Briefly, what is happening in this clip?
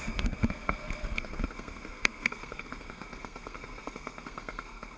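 Small engine of a 60/80cc motorized bicycle running as it is ridden. Its pitch rises and falls as the rider speeds up and slows.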